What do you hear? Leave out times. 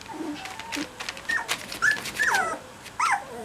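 A litter of young cocker spaniel puppies whimpering and squealing, with many short, high-pitched cries that rise and fall and overlap.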